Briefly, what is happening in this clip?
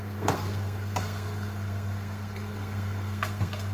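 A metal skimmer clinks now and then against the frying pan and the wire basket as fried potato chips are lifted out, over a steady low hum.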